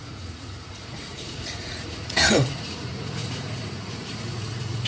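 One short, sharp cough about two and a half seconds in, over faint background hum.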